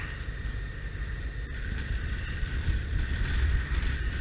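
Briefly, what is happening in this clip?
Motorcycle running under way, a steady low rumble of engine and wind.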